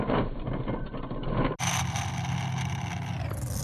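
A battery-powered Lightning McQueen toy car driving and tumbling over rubber mulch, with a rough crunching and clattering and a sharp click shortly after the start. After a cut about halfway in, a steadier hum with hiss follows.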